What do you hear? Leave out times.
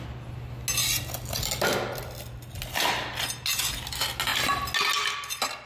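Ceramic floor tiles being scraped and pried off a concrete slab with a long-handled hand scraper: irregular scraping strokes, with tile pieces cracking, clinking and clattering against each other.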